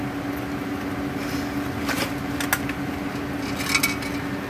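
A steady mechanical hum from a room appliance, with a few faint scattered rustles and clicks as degus move about among paper towels and toys.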